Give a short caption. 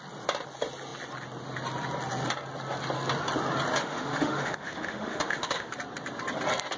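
Charcoal grill crackling and sizzling under skewered chicken wings drizzled with cooking oil, with many irregular sharp pops over a steady hiss.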